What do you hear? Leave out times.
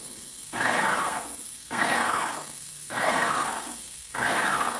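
Graco X5 electric airless paint sprayer spraying through a 310 tip at low pressure.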